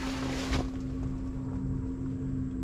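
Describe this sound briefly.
Steady low drone of a motorboat engine running at a constant pitch, with scattered brief rustles and scuffs.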